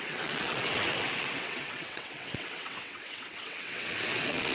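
Small waves washing up the shore, a steady rush that swells about a second in and again near the end, with one short thump about two and a half seconds in.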